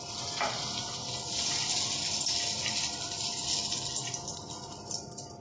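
Desi ghee sizzling and hissing as spoonfuls of it land in a hot nonstick frying pan, with a steel spoon clinking against the pan at the start and again about half a second in.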